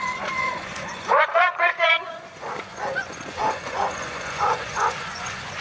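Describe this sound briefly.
Sled dogs barking and yipping.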